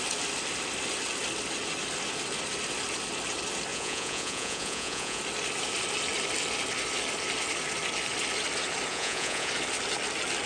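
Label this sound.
sizzling pan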